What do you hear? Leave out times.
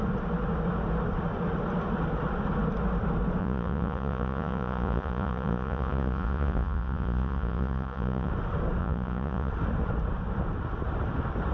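Steady rush of wind over the microphone of a camera mounted on a road bike at racing speed (about 25–30 mph), mixed with tyre noise on asphalt.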